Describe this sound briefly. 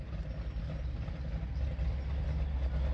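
Loud car engines running steadily at idle with a deep rumble.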